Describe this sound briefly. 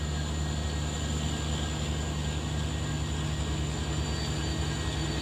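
Indian Railways diesel locomotive engine running with a steady low drone.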